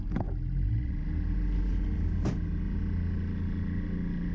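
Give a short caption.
Outboard motor on a jon boat running under way.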